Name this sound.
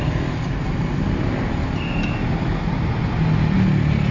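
traffic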